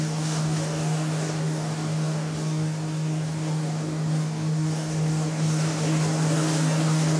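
A gong resonating in a low, steady hum with a few overtones above it, over sea surf washing onto rocks.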